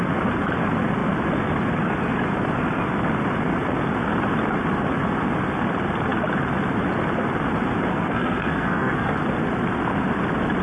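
Steady wind rush and engine drone of a Harley-Davidson bagger motorcycle cruising at highway speed, heard from the rider's seat.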